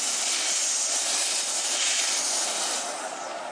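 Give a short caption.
Bassett-Lowke 15-inch gauge steam locomotive blowing steam from its open cylinder drain cocks as it moves off slowly.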